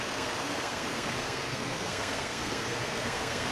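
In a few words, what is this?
waterwheel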